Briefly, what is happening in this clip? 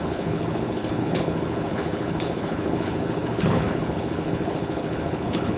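Scattered knocks and clanks.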